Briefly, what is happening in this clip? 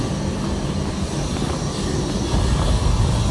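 Walking on concrete while the phone is carried: a few soft knocks and handling bumps over a steady background hiss.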